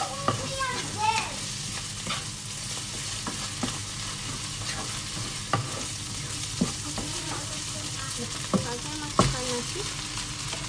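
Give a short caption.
Nasi goreng stir-frying in a nonstick pan: a steady sizzle under the repeated scrape and knock of a wooden spatula stirring meat, vegetables and chilli paste.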